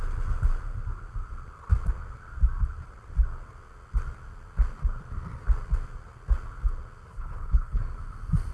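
Soft, irregular low thumps, several every second, over a faint steady hum.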